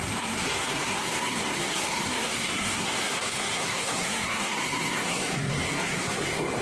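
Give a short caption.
Pressure washer running: the steady hiss of the spray wand hitting a pickup truck's body over the machine's steady hum.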